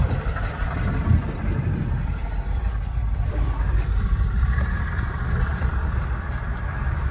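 Steady low rumble of vehicle engines heard from inside a car's cabin as it moves past a large wheel loader.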